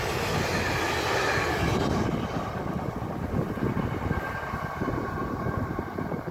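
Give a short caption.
Freight train hauled by an ÖBB electric locomotive, its stanchion flat wagons rolling past close by.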